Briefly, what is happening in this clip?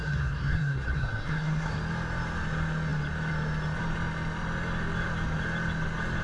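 Side-by-side UTV engine running steadily under load as the machine climbs a steep, rocky trail.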